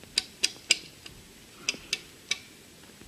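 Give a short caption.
Sharp metallic clicking in quick runs of two or three, repeated several times, from a steel chain and hand-worked lever puller taking up tension on a tree stump being pulled out by hand.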